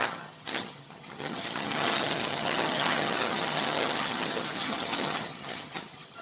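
Caterpillar excavator bucket coming down on a pile of scrap metal: two sharp crunches about half a second apart, then a long loud stretch of grinding and crumpling metal that eases off near the end.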